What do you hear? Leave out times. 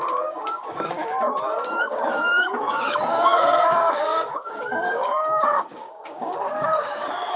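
A flock of brown laying hens clucking continuously, many overlapping calls at once.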